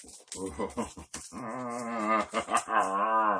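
A man's deep, growly, drawn-out laugh, wavering in pitch. It comes in short pulses about half a second in, then in two long held stretches.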